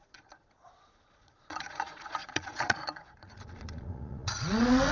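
Soft clicks and rustles, then about four and a half seconds in the Emax Nighthawk Pro quadcopter's brushless motors spin up with a sudden whine that rises in pitch and levels off into a steady tone.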